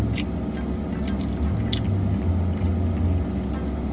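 A person chewing a soft pretzel, with a few short wet mouth smacks, over a low steady hum inside a car.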